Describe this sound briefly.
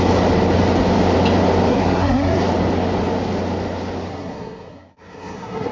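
Ferry's engine running with a steady low drone under the rush of its wake and wind across the deck.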